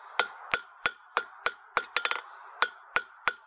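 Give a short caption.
Hand hammer striking a red-hot half-inch square steel bar on an anvil, shaping the bar round. The blows come in runs: a sparse few, a short pause, a fast run of about a dozen loud ringing strikes.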